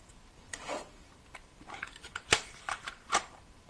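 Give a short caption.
Cassette tape being loaded into a Pioneer CT-939 cassette deck: a run of small plastic clicks and taps.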